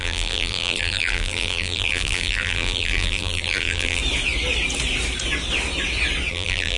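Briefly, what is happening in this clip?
A crowd of chicks peeping continuously, a dense chorus of short, high, falling cheeps, over a low steady hum.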